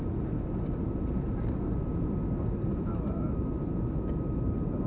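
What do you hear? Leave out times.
Steady cabin noise inside an Airbus A321 airliner descending to land: a low, even rush of airflow and engine noise with a faint steady whine above it.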